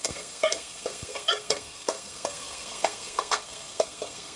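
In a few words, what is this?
frying onions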